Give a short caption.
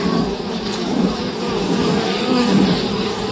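Honey bees buzzing faintly around an open hive.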